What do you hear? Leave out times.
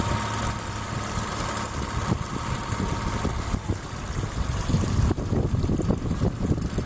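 Boat motor running at idle, steady and unbroken.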